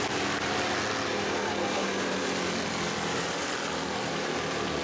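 Several 2CV cross racing cars' air-cooled flat-twin engines running hard together on a dirt track, a steady mix of engine notes.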